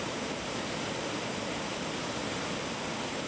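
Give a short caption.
River waterfall: white water pouring and churning over rocks in a loud, steady rush with no let-up.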